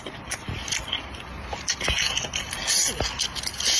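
Close-up eating sounds of a whole cooked octopus being bitten and sucked: a string of short wet smacks and clicks, with a louder slurp near the end as the tentacles are drawn into the mouth.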